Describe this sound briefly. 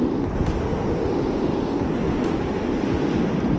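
Ocean surf breaking and washing up a sandy beach, a steady rush that swells and eases, with wind buffeting the microphone.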